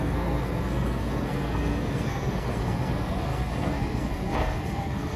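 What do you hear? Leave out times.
Hiroshima Electric Railway trams at a station platform.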